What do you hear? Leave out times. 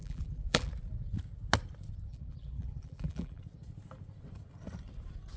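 A hammer striking stone, sharp single blows.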